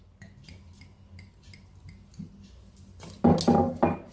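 A hand mixing flour and water into dough in a stainless steel bowl. Faint soft ticks give way, about three and a half seconds in, to a louder burst of knocking and rubbing against the bowl that lasts about half a second.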